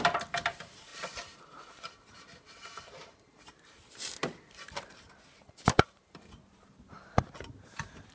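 Scattered knocks, bumps and rubbing of someone climbing a folding aluminium loft ladder into an attic, with sharp clicks about five and a half and seven seconds in.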